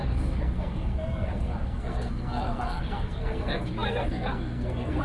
大龍峒保安宮, Taipei City - Walking in the temple
Walking in the temple, Traffic sound, sound of birds